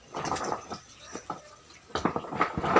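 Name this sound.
knife scraping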